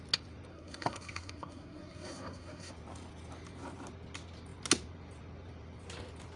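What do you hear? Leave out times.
Scattered light clicks and knocks of handling a network switch's plug-in power adapter, its cable and packaging.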